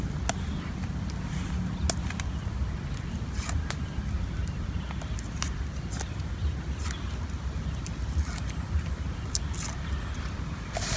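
Garlic cloves being peeled by hand and dropped into a clay mortar: scattered small clicks and crackles over a steady low rumble. A plastic bag rustles near the end.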